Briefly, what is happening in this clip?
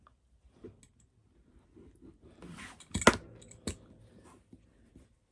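Soft rustling and rubbing of cotton fabric as a one-inch hem is folded and pressed down along its edge by hand.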